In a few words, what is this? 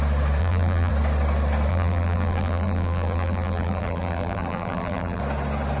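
excavator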